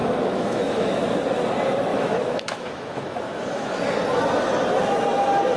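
Steady chatter of a crowd of spectators around a pool table, with one sharp click of a billiard shot about two seconds in.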